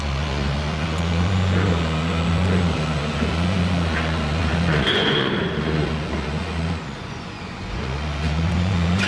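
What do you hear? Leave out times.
Side-tipping ballast wagons being unloaded.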